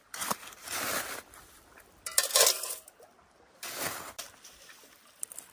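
A plastic scoop digging into gritty river sand and gravel, three scoops a second or so apart, each a short scraping, crunching rush.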